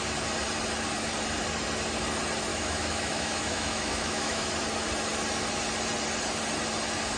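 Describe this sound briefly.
Pressure washer running steadily: the pump's even hum under the hiss of the water jet rinsing foam off a car's paintwork.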